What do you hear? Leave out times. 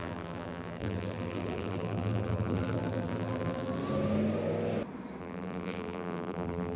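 Street traffic with a tractor-trailer driving past.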